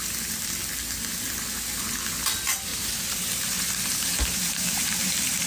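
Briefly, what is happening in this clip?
Masa picadas and steak strips sizzling steadily on a restaurant flat-top griddle, with a low hum underneath.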